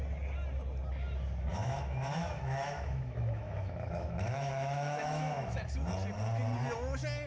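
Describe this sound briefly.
Rally car engine revving hard.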